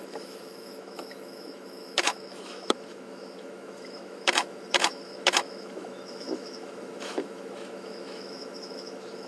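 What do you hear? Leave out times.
Night insects chirping steadily in a pulsing high band over a low steady hum.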